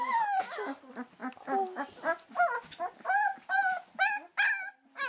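Young puppies whimpering and squeaking in a quick string of short, high calls, several voices overlapping, ending in a longer, lower whine.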